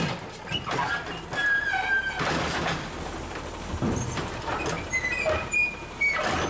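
Heil DuraPack 7000 automated side-loader arm on a CNG Peterbilt 320 garbage truck lifting and dumping a wheeled trash cart into the hopper, with the truck's engine running underneath. Repeated clanks and knocks of the arm and cart, with a few short squeals.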